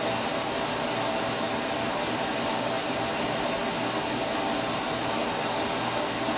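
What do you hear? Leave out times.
Steady whir of a running fan, with a faint even hum underneath.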